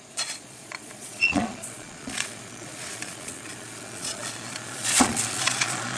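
Scattered knocks and clicks of hands and tools working at a truck's front wheel, two of them louder, over a low steady hum that stops near the end.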